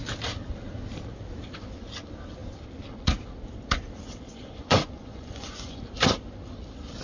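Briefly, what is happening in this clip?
Metal shovel blade digging into and scraping through a pile of sand and gravel.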